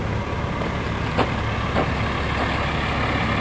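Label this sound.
diesel engine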